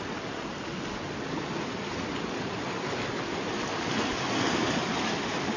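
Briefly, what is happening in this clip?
Sea waves washing in over a rocky shore and draining between the rocks.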